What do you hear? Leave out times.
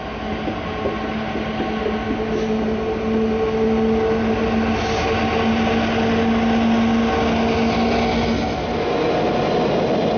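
Class 66 diesel freight locomotive and its two-stroke V12 engine approaching and passing, a steady engine hum growing louder.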